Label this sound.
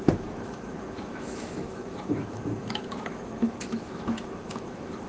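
kitchen utensils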